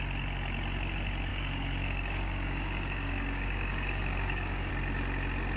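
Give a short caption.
Kubota MU4501 tractor's four-cylinder diesel engine running steadily as it drives a rotavator tilling the soil.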